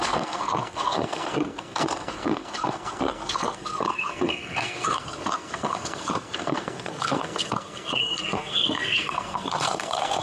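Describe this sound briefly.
Hard ice chunks crunched between the teeth, close to a clip-on microphone.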